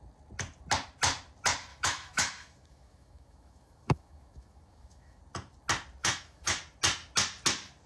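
Claw hammer driving long round wire nails into pallet-wood slats. Two runs of six or seven sharp blows, about three a second, with a single blow between them.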